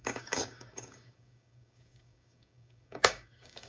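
Metal keys clinking as they are handled and set down on the bench mat: a few light clicks about half a second in, then one sharp metallic clink a little after three seconds.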